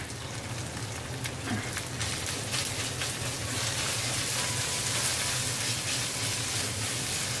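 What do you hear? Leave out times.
Minced pork sizzling steadily as it fries in a nonstick pan.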